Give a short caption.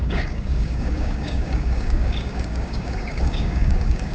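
Baitcasting reel being wound slowly on a retrieve, giving scattered light clicks and ticks.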